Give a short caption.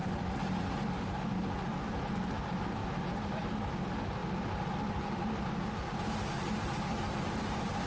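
A fishing trawler's engine and hydraulic deck machinery running with a steady drone and hum while a full cod-end of redfish is hoisted over the fish hatch.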